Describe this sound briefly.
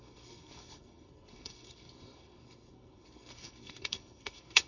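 A paper greeting card being handled: faint rustling of the card stock over a steady low hum.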